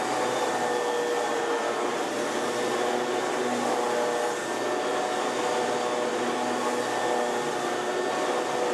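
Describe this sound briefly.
Rainbow water-filter vacuum running steadily with its carpet shampooer on the rinse setting, wetting and extracting the carpet. The motor gives a steady whine with several held tones.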